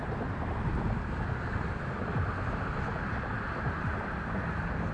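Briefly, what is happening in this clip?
Steady wind buffeting the microphone, a rumbling rush that drowns out other sounds.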